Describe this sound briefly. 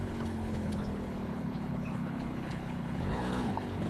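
Suzuki AX100's single-cylinder two-stroke engine running under way, with its buzzy two-stroke exhaust note.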